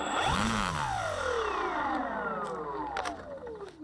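An RC plane's electric motor and propeller, a Hangar 9 Sundowner 36, throttled up sharply from a standstill and then spinning down. Its whine drops steadily in pitch for almost four seconds.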